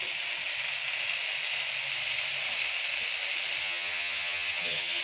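Potatoes, mushrooms, tomato and onion sizzling in hot oil in a metal pot, a steady hiss, with ground spices just stirred in.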